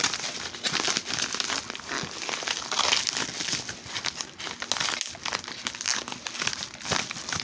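Yellow padded mailer envelope crinkling and rustling as it is handled and pulled open, a dense run of irregular paper crackles with no pauses.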